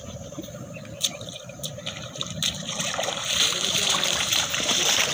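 A person wading through shallow water among reeds, with soft splashing and sloshing that grows louder in the second half.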